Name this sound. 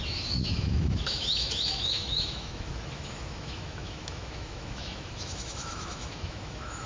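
woodpecker nestling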